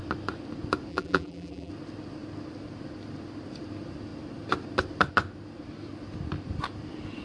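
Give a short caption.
Light, sharp clicks and taps of small hard objects being handled, in three short clusters, over a steady low hum.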